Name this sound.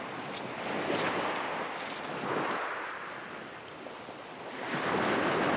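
waves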